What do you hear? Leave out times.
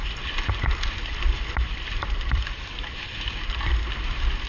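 Mountain bike ridden fast on a dirt forest trail, heard from a camera on the bike: a steady low rumble of wind on the microphone and tyres on dirt, with scattered sharp knocks and rattles as the bike jolts over bumps.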